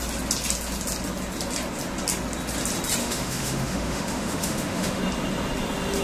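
Plastic chocolate wrappers crinkling as they are peeled open, many sharp little crackles, over a steady background noise with a low hum.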